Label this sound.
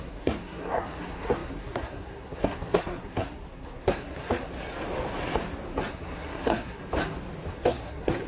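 freight train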